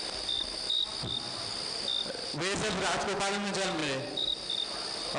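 Cricket chirping: short, high single-pitched chirps at uneven intervals through the first half, stopping while a man's voice speaks briefly in the middle, then two more chirps near the end.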